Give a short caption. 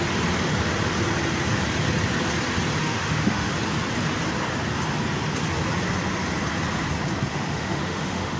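Steady city street traffic: cars and other road vehicles running along a busy street, heard as a continuous wash of engine and tyre noise.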